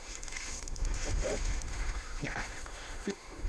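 Wind gusting across the action camera's microphone as a fluctuating low rumble, with two sharp knocks near the end.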